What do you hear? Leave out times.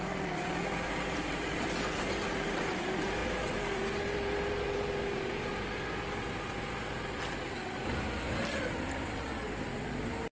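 Toyota forklift running steadily as it lifts and carries a loaded steel machine table, with a few sharp clicks and knocks along the way.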